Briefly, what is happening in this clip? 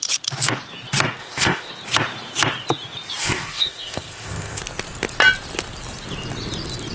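A knife chopping fresh herbs on a wooden cutting board, a rapid run of sharp knocks.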